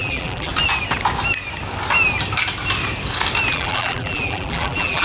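A bird repeating a short, falling chirp about twice a second, with scattered sharp clicks and knocks.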